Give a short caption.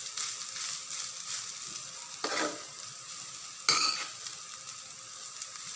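A metal utensil scrapes and clinks against a stainless steel wok as rice is stir-fried, over a steady sizzle.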